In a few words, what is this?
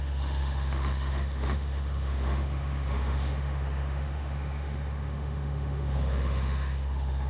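diesel engine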